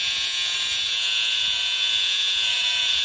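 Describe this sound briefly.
Angle grinder disc grinding a small metal knurled screw held in a vice: a steady high motor whine over a hissing grind.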